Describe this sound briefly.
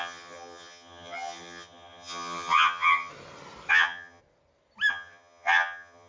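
A dog barking in short, high yips, about eight in an uneven series.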